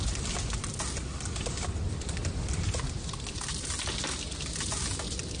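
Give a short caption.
Sound-design track of dense, irregular crackling and crunching over a steady low rumble.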